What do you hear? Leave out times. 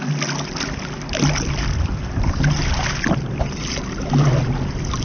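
Double-bladed kayak paddle dipping and splashing in repeated strokes, with water moving along the hull and wind rumbling on the microphone.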